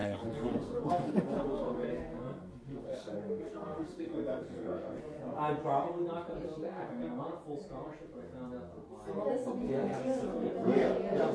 neoscenes: open-house at Jerrys